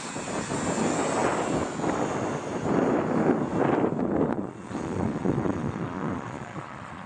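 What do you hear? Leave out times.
Thin, high whine of a Parkzone UM P-51D's small electric motor and propeller, wavering up and down in pitch as the plane flies around. Wind rumbling on the microphone in gusts is the louder sound.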